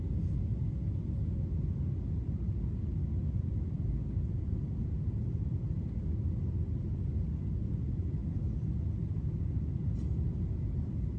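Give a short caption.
Steady low rumble of jet engines and rushing air heard inside an airliner cabin on final approach with the flaps extended, with a faint steady hum above it.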